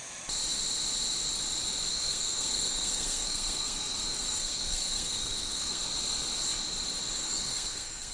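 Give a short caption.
Handheld propane torch burning steadily.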